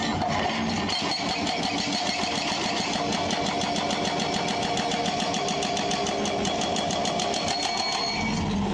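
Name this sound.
hydraulic breaker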